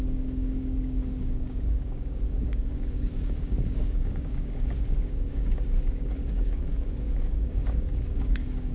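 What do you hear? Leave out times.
Car engine and tyre rumble heard from inside the cabin while driving slowly over a dirt road: a steady hum that rises and falls a little in pitch with speed, with a few sharp clicks.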